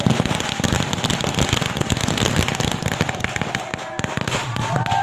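A string of firecrackers going off in a dense run of rapid, irregular cracks, easing briefly about three and a half seconds in.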